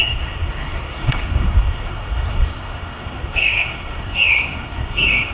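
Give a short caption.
Wild songbirds giving short, high chirps again and again, in loose runs throughout, over an uneven low rumble that comes and goes.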